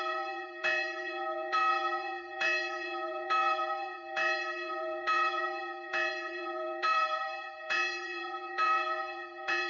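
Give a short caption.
A single church bell swinging and ringing, hand-rung by rope.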